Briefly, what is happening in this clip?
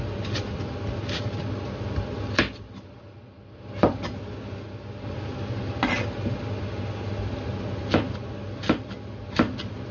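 Chinese cleaver slicing carrots into sticks on a cutting board.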